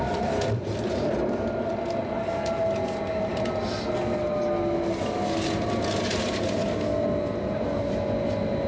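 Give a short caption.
Cabin sound of a Helsinki Sm5 (Stadler FLIRT) electric commuter train running and slowing as it comes into a station: the traction motor whine falls steadily in pitch over the constant rumble of wheels on rails, with a few light clicks.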